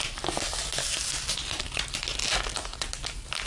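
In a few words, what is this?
crinkling wrapper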